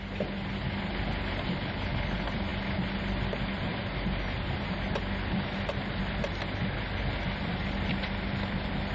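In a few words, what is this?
ambient noise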